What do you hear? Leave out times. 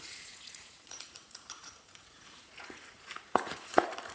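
Handling-and-pouring sounds: a soft plastic pouch crinkling in the hands and small beads and sprinkles dropping onto slime in a glass tray.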